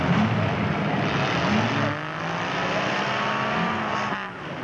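Old pickup truck's engine running hard as it churns through a mud pit. It revs higher from about halfway in, then drops off sharply near the end.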